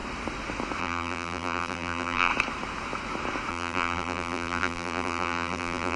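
Steady hiss full of fine crackle: the background static of a lo-fi lecture recording, with a couple of faint brief sounds about two and a half seconds in.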